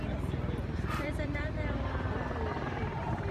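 A steady low rumble with people's voices in the background.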